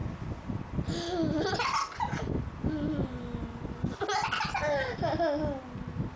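A toddler laughing in two bouts, the first about half a second in and the second around four seconds in, with a lower drawn-out vocal sound between them.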